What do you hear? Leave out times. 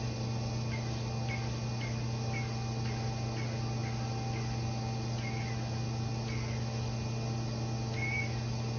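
Crystal microdermabrasion machine's pump running with a steady low hum while the wand is passed over the skin.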